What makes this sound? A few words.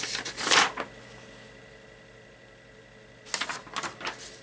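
paper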